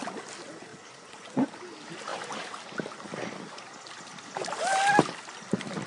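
Pool water sloshing and lapping, with small splashes as children swim and push around an inflatable float. A brief high-pitched call stands out about four and a half seconds in, and there is a single knock early on.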